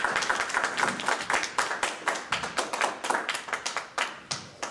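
Audience applauding, dense at first and thinning to scattered claps as it dies away near the end.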